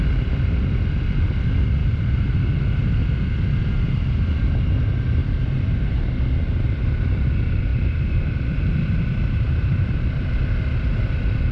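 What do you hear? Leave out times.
Kawasaki Ninja 650 parallel-twin engine running steadily.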